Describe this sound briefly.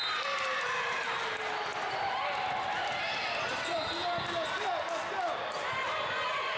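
Indoor volleyball play: athletic shoes squeaking on a hardwood court, the ball being struck, and many players' and spectators' voices calling and shouting, all echoing in a large hall.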